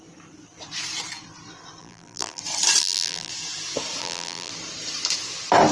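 Whole spices tipped from a small bowl into hot oil in an Instant Pot's stainless steel inner pot: a short rush of rattle and sizzle about two and a half seconds in, then a faint steady sizzle. Light clinks follow, and near the end come two loud knocks of dishware against the metal pot.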